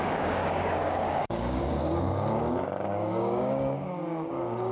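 Car engine accelerating past close by: its note climbs, drops in pitch as it goes by about two and a half to three and a half seconds in, then climbs steadily again as it pulls away. Before that, a dense rumble of engine and road noise breaks off suddenly about a second in.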